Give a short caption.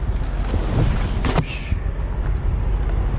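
Wind buffeting the microphone over a steady low rumble.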